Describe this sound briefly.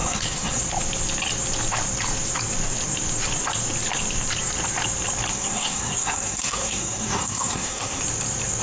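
Veg biryani being mixed with curd by hand in a foil tray and eaten with the fingers: scattered small clicks and crinkles from the rice and foil, with chewing between mouthfuls.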